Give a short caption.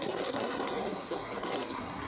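A large engine idling steadily, its note changing a couple of times.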